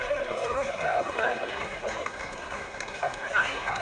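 Several voices shouting and calling out over one another during a football match, including one long held call about a second in.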